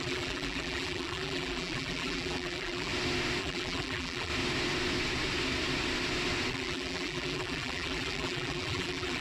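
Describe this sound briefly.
Steady room noise: a constant hiss with a low machine hum beneath it, with no change in level.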